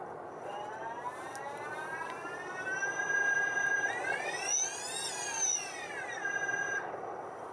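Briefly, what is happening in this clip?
T-Motor MN705 125 KV brushless motors on a coaxial multirotor, spinning without propellers.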